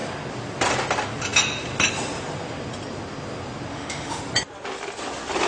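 Crockery and cutlery clinking: a string of sharp clinks with short ringing tones, over the steady background hubbub of a busy canteen.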